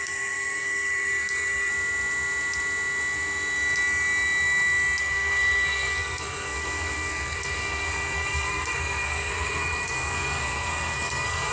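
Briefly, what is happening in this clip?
Webasto Thermo Top C heater in a cold start: the combustion-air blower runs with a steady whine, some tones slowly rising in pitch.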